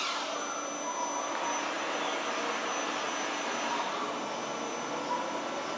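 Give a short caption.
Steady electrical hum and fan noise from the milling machine's Siemens drive cabinet.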